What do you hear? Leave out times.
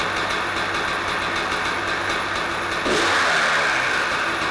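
Dirt bike engine and a voice in short cut-together clips.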